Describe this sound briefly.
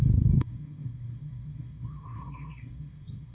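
Kingfisher nestlings in an earth burrow nest.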